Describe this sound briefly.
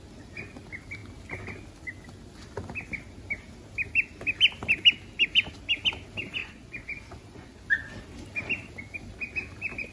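Duckling peeping.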